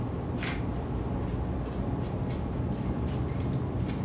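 A small hand wire cutter from a floral kit being worked on wire: one sharp snip about half a second in, then a few fainter clicks near the end, over low room hum.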